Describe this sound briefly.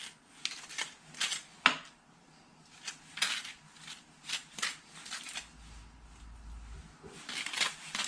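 A metal knife spreading tzatziki over a waffle: a run of short, uneven scraping strokes, the knife scraping across the waffle's ridged surface.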